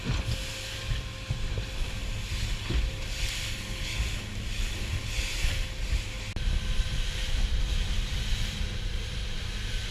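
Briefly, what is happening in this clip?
Aluminium fishing boat running at speed through choppy sea.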